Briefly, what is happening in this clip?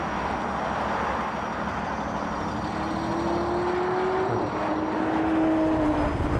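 Performance cars accelerating hard away one after another, engines and exhausts revving up with rising pitch through gear changes, over road and traffic noise.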